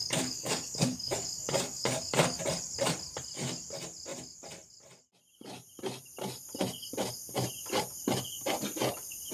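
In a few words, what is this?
coconut grater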